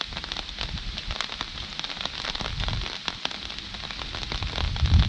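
Rain falling, with many drops ticking sharply close to the microphone. A low rumble swells near the end.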